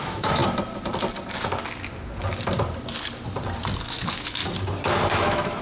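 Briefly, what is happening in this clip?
A metal roasting pan and the oven rack sliding and clanking as the pan is pulled out of a wall oven.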